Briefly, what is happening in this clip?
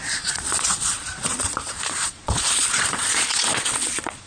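A sheet of A5 copy paper being folded by hand, crinkling and rustling in a string of short crackles as it is bent and its creases are pressed down against the tabletop.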